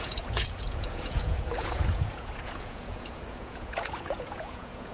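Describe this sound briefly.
River water lapping and gurgling against a boat.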